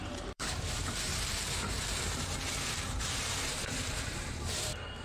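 Crinkling of a black plastic bag as raw chicken pieces are tipped out of it into a steel bowl, an uneven rustle that swells and fades and stops about four and a half seconds in.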